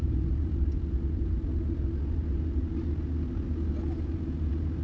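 Steady low rumble and hum of a Boeing 787 cabin while the airliner taxis toward the runway: engines at taxi power and cabin air running, with no change in pitch.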